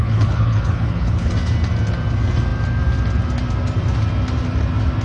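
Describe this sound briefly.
Stadler Citylink Class 399 tram-train running along the main line, heard from inside the driver's cab.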